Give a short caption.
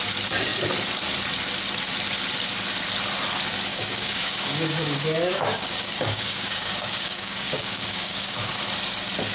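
Chicken in a thick tomato masala sizzling in a kadai while it is stirred with a wooden spoon, with a few sharp knocks of the spoon against the pan.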